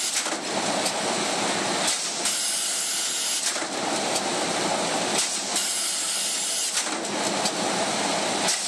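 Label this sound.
industrial machine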